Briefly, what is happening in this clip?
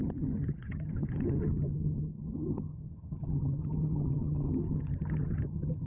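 Muffled underwater rumble of water moving around a GoPro's waterproof housing.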